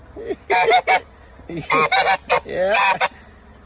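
White domestic goose honking at close range in repeated short bouts, the last and longest bout near the middle rising in pitch: an aggressive goose confronting a truck.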